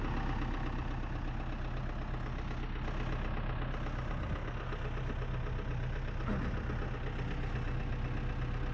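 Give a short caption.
Hepco HLB95B backhoe loader's diesel engine running steadily under load while the backhoe arm wrenches a tree stump from the ground.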